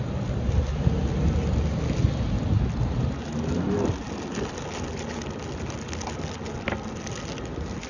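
A plastic zip-lock bag crinkling and rustling as hands open it and slide raw pempek fish cakes out of it, a fine crackle that runs throughout.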